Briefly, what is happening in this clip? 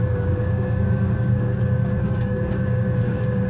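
Cummins ISL straight-six diesel driving a New Flyer Xcelsior XD60 articulated bus through an Allison B400R6 automatic: the engine pulls strongly with a whine whose pitch rises and falls.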